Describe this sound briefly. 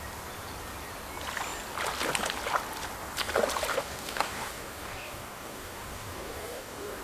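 Several short bursts of sharp clicks and splashes from wading and line handling in shallow river water.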